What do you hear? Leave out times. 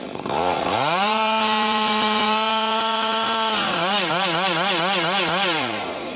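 Stihl MS 462 two-stroke chainsaw, fitted with a Bark Box aftermarket muffler, cutting logs: it runs at full throttle in three long steady stretches, with the revs dropping and wavering between them.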